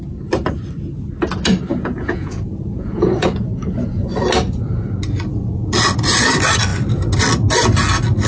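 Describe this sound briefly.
Flat steel file rasping in quick back-and-forth strokes on the cast-iron mouth of a bench plane, widening the mouth so a thicker Veritas replacement iron will fit.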